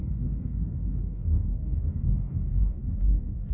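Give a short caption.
Low, steady rumble of a moving car's road and engine noise, with a few faint clicks.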